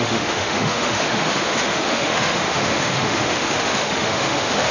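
Rain falling steadily on wet asphalt pavement, an even hiss of rain.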